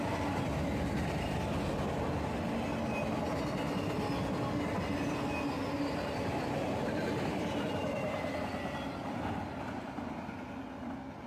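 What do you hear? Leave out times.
Freight train passing.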